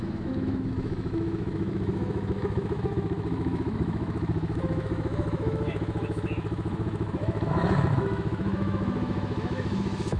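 MZK 250 dirt bike's 250 cc single-cylinder engine running at idle, with a brief rise in revs about seven and a half seconds in.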